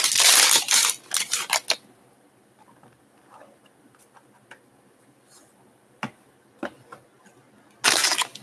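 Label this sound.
foil wrapper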